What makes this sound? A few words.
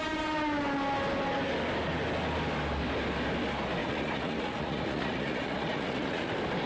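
train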